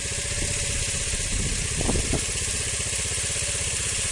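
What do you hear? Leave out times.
Motorcycle engine idling with a steady, even beat.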